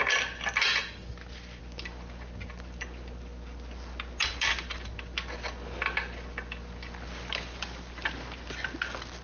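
Scattered light clicks and taps of small screws and hard plastic being handled: screws finger-tightened into the molded plastic fittings of a sailboat dolly, with a short cluster of clicks about half a second in. Near the end a Phillips screwdriver is put to the screws.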